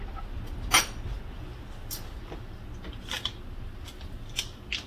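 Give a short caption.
Scattered light clicks and taps of a metal spoon and small kitchen items being handled.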